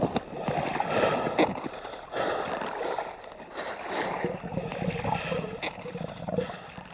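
Water splashing and churning as a person in an immersion survival suit goes over the side of an inflatable boat into icy water, with irregular splashes and knocks that die away near the end.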